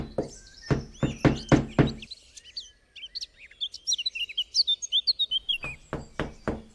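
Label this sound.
knocking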